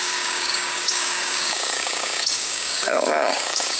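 Insects chirping outdoors: short chirp groups repeat about every second and a half over a steady high drone. A man's voice gives a brief murmur about two and a half seconds in.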